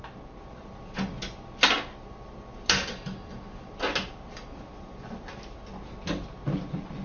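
Irregular sharp clicks and light knocks from a remote bird launcher's metal frame and launch arm being handled, about half a dozen spread unevenly, with the louder ones in the first half.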